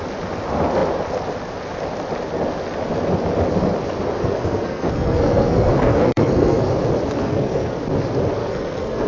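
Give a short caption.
Steady rain falling in a thunderstorm, with rolls of thunder swelling and fading several times.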